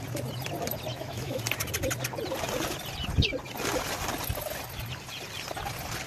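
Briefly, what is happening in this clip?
A flock of domestic pigeons cooing steadily.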